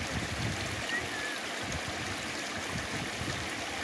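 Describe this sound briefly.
Running water rushing steadily.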